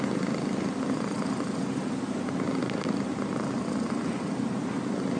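Domestic cat purring steadily and faintly, contented. A single brief click about two and a half seconds in.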